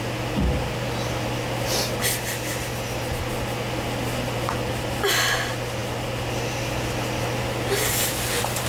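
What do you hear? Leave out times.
Steady low hum of room noise.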